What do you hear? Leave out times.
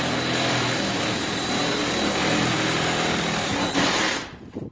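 Cordless DeWalt 18-volt drill running continuously as a long twist bit bores through the trailer's aluminum side skin, with a steady high whine.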